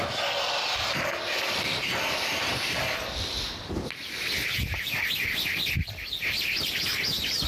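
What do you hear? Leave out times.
A precision-ground flat sharpening stone rubbed back and forth on the scraped cast-iron ways of a metal planer base, a steady gritty rasp of repeated strokes as it stones off the burrs raised by hand scraping.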